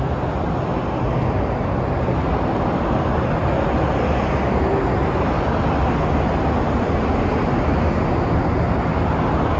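Steady road traffic noise from a street, swelling slightly about halfway through as a vehicle goes by.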